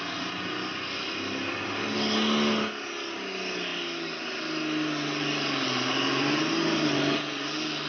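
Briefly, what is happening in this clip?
Diesel engine of a super farm class pulling tractor running hard under load during a pull. The engine pitch rises and falls, and the sound changes abruptly a few times between short clips.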